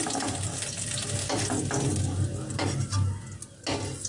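Hot oil sizzling in a metal kadai while a perforated spoon scoops out fried drumstick stalks, with several sharp knocks of the spoon on metal. The sizzle dies down near the end.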